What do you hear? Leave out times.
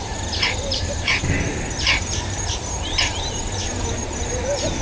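Dawn bush ambience: a steady, high-pitched, evenly pulsing insect trill.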